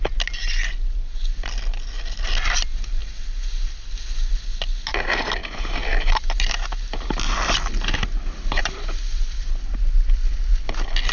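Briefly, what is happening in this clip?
A person pushing on foot through tall dry grass and weeds.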